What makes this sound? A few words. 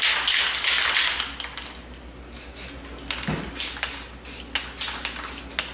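spray can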